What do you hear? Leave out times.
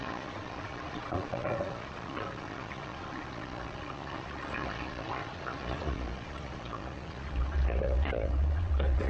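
Blended chili paste frying in hot oil in a non-stick wok, bubbling and sizzling steadily.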